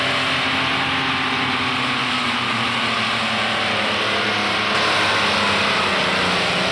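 Modified pulling tractor's engine running at full throttle while it drags the weight sled down the dirt track, loud and steady, through to a full pull.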